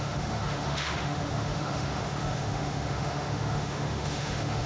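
A motor or engine running steadily with a constant low hum, with a brief sweep in pitch about a second in and a short hiss near the end.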